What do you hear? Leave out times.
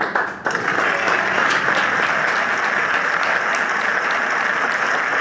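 Audience applauding.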